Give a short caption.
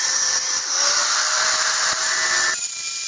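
Angle grinder grinding a point onto the blunt end of a steel stake, a steady whine over a hiss of grit on steel.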